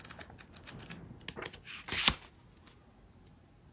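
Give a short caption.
Hands handling a small black softcover notebook.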